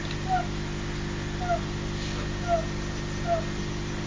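Frogs calling in the background: short, slightly falling chirps about once a second, faint over a steady low hum.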